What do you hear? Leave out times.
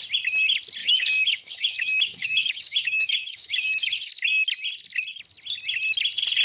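Bird-lure recording of olive-backed tailorbird calls combined with ashy tailorbird calls.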